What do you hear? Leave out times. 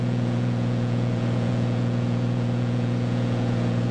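The engine of a small single-engine propeller airplane, heard from the cockpit, drones steadily at approach power.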